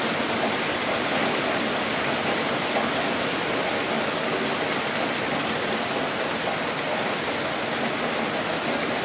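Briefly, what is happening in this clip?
Heavy rain pouring steadily, a dense even wash of falling drops.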